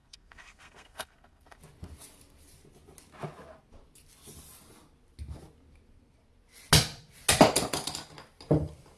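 A small mallet knocking a plastic tile-leveling spacer post to snap it off at the base, heard as a quick cluster of sharp knocks about six and a half seconds in, the first the loudest. Faint clicks of the plastic parts being handled come before.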